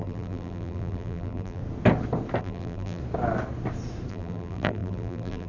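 Classroom room noise: a scattered handful of short, sharp knocks and bumps, about half a dozen, over a steady low electrical hum.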